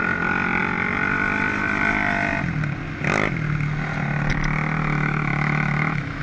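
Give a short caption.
Off-road vehicle engine running hard close to the microphone, its pitch rising and falling with the throttle over the bumps. Several sharp thumps from the machine hitting the ruts, with gusts of wind on the microphone.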